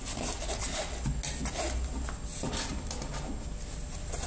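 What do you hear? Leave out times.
Hand stitching leather: needle and thread pulled through the stitch holes, with soft rustling of the thread against the leather and small clicks of handling, plus a few sharper clicks.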